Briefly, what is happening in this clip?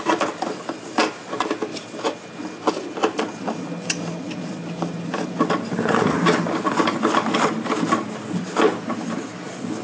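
3D-printed plastic parts being handled and fitted together by hand: scattered small clicks, taps and rubbing of plastic on plastic.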